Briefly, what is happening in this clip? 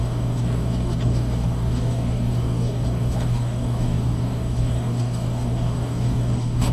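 Steady low electrical hum with faint, scattered clicks of a computer mouse.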